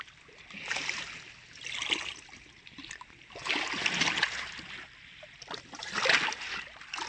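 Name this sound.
waves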